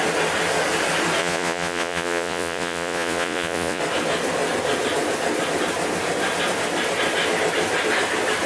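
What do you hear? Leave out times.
O-gauge model trains running steadily on three-rail track: a continuous rolling and motor noise from the locomotives and coaches moving around the layout.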